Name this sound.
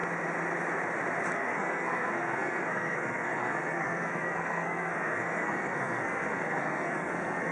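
subway train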